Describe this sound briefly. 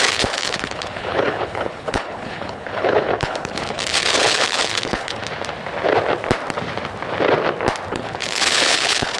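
Bonfireworks 'Weeping Willows' firework cake firing shot after shot: many sharp launch and burst bangs at irregular intervals.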